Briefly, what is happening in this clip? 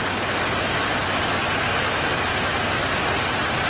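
Steady rushing noise inside an airliner's cockpit in flight, airflow and engine noise with a low hum underneath.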